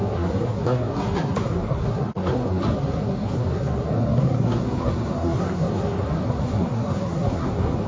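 Alishan Forest Railway narrow-gauge (762 mm) train running along the line, heard on board: a steady rumble of wheels and running gear on the rails.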